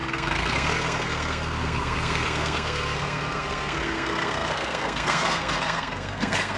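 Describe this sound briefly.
An engine running steadily with a low hum.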